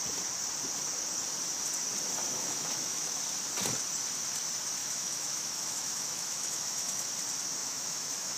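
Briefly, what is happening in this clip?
Steady high-pitched insect chorus that goes on without a break.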